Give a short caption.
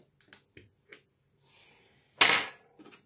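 Plastic clips of an HP Mini 110-3100er netbook's palmrest top cover clicking and snapping as the cover is pried loose from the base, with small knocks of plastic handled on the table. The sounds are scattered sharp clicks with gaps between them.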